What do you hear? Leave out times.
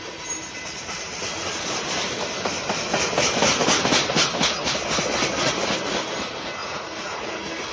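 Freight cars of a BNSF mixed freight train rolling past close by, their wheels clattering steadily over the rail joints.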